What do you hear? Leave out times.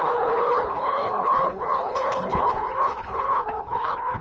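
A flock of brown laying hens clucking and calling over one another without a break, with a few sharp clicks.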